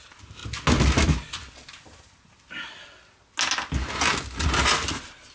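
Empty plastic crate being handled on a workbench: a thunk about half a second in, then a longer rattling clatter of the crate being knocked and set down about three and a half seconds in.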